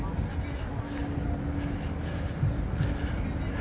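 Street ambience: a steady low rumble of nearby road traffic with a faint steady hum.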